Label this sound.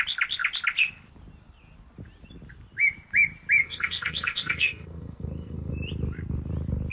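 bird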